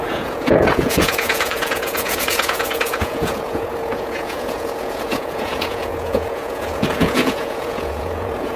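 A cloth rag rubbing over the truck's painted cab roof, wiping it down with rubbing alcohol to clear off old glue residue. Two sharp knocks come about half a second in, then a quick run of small clicks and rustles, all over a steady faint hum.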